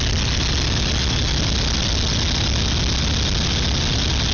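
Boeing Stearman biplane's radial engine running steadily in flight, loud, with wind rushing past the onboard microphone.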